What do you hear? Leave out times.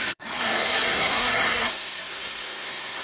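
Ficep Victory 1101 DX single-spindle CNC beam drill line drilling a steel beam, a loud, steady grinding hiss of the bit cutting metal.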